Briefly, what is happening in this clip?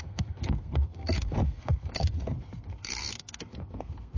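Tools and parts at a BMW E60 clutch pedal pivot clicking and knocking rapidly and irregularly as the pedal pin and bushes are worked on.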